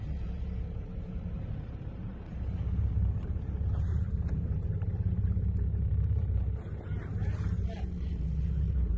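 Engines of a 41-foot Albemarle sportfish boat rumbling as the boat backs down on a hooked fish, getting louder about two and a half seconds in.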